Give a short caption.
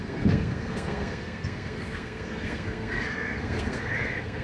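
Steady rumble of a passenger train's coach and wheels running on the track, with sharp wheel knocks over the rails.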